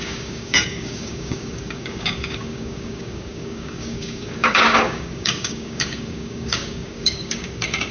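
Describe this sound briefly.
Steel wrenches clinking and tapping as they are picked up off a workbench and fitted onto an oil-burner nozzle assembly, a 3/4-inch wrench as backup and a 16 mm wrench on the nozzle. Scattered light clicks.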